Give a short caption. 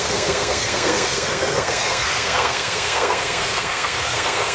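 Steady, loud rushing noise of wind and sea over the deck of a ship running at full ahead.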